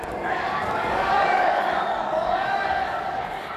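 Several people shouting during a wrestling bout, with the voices overlapping and growing louder about half a second in.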